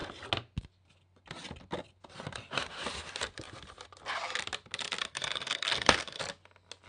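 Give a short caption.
Cardboard box and plastic packaging handled during the unboxing of a vinyl Funko Pop figure.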